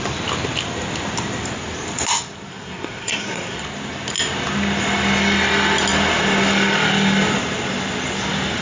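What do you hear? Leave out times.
Crab being eaten by hand: sharp clicks and cracks of the shell being picked apart, with chewing.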